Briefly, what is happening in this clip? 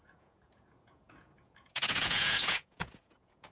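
A few sharp metal clanks with short ringing tails.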